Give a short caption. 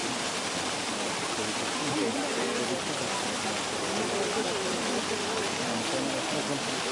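Steady rush of water running without a break, with voices murmuring faintly underneath.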